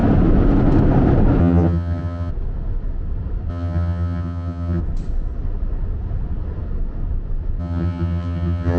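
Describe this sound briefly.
Cabin noise of a TGV inOui high-speed train running at about 310 km/h.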